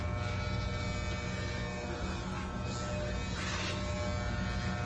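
Corded electric hair clippers running with a steady buzzing hum while cutting hair.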